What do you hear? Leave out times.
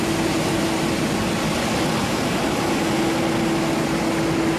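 Scania P270 street sweeper truck at work: diesel engine and sweeping machinery running with a steady hum at one pitch, and the rotating side brush scrubbing gravel and grit off the road.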